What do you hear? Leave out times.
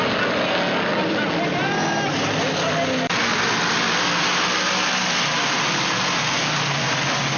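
Engines of dirt modified race cars running at racing speed as a pack, loud and continuous, with abrupt shifts in the sound a few times where the footage is cut together.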